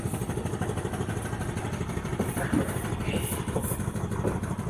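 A motor vehicle's engine idling close by, a steady rapid low throb, with a few light knocks over it.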